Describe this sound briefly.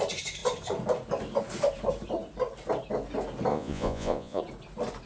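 Domestic chickens clucking, a long run of short repeated calls.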